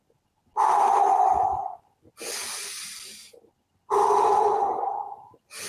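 A man taking slow, deep breaths: quiet drawn-in breaths alternating with louder, longer out-breaths, two full exhales about three seconds apart.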